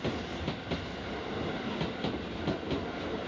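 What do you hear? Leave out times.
Two electric trains pass over a level crossing one after the other, wheels clattering over the rail joints.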